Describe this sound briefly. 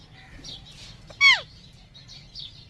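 Caged parakeets giving short, sharp screeching calls, each sweeping steeply down in pitch.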